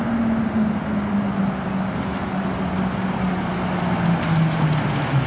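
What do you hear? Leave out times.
Emergency vehicles on the road.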